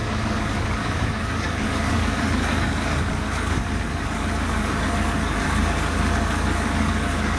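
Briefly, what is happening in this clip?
A 1983 Ford F350's 6.9-litre V8 diesel engine idling steadily.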